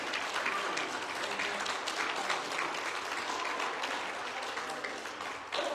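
Church congregation applauding, many hands clapping together, dying down near the end as a man starts speaking.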